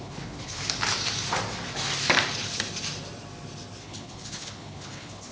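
Paper rustling and sliding as sheets are handled and swapped, a few soft scrapes between about a half and two and a half seconds in, then faint room tone.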